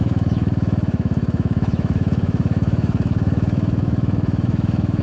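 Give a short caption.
Motorcycle engine running steadily as it is ridden along a dirt track.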